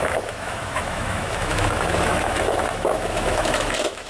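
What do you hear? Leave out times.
Chevrolet pickup truck rolling over a laptop on gravel: engine running, tires crunching the gravel, and the laptop crunching and cracking under the wheel.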